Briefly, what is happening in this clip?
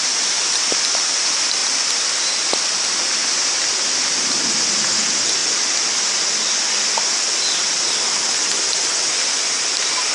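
Steady high-pitched insect chorus over a constant wash of running water, with a few faint ticks.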